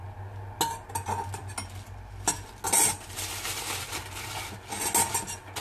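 Metal spoon clinking and scraping against the pot and a dish while spooning in soybean paste, with the sharpest clink about three seconds in. A second or so of rustling follows, then a few more light clinks.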